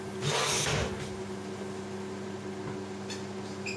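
A brief rustling scrape ending in a click about half a second in, as a dry-erase marker is taken up. Near the end come a couple of faint short squeaks of the marker starting to write on a whiteboard, over a steady low electrical hum.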